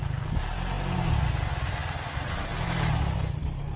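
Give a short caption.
A car tyre rolling onto a plastic wall clock.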